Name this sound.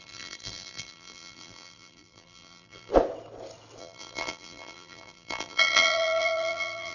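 bell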